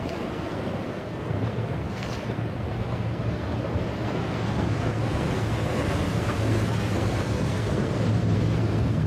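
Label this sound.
boat engine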